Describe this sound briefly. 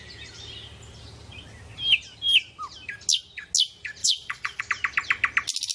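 Recorded calls of several small wild birds spliced together: a changing run of chirps, whistled notes and fast rattling trills that switches abruptly from one bird to the next. It is played as a lure call for trapping small birds.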